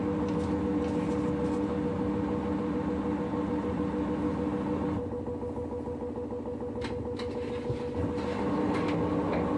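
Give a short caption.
LG front-loading washing machine running in the prewash of a 60 °C Staincare cycle: a steady mechanical hum with a higher whine.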